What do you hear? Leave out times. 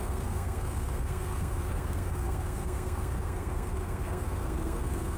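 A boat's engine running steadily, heard on board: a constant low rumble with a faint steady hum above it.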